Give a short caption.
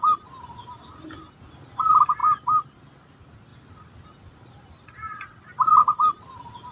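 Zebra dove (perkutut) cooing.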